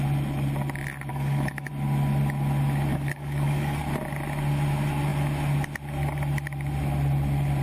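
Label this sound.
trike engine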